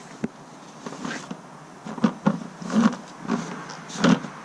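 Reinforced suction hose being pushed and worked into the narrow neck of a plastic jerry can: a series of short, irregular scrapes and rubs of hose against plastic, a tight fit.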